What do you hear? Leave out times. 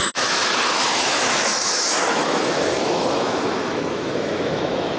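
Large RC model jet's engine running at high power for takeoff.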